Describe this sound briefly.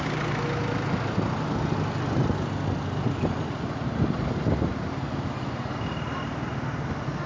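Small scooter engine running under way through city traffic.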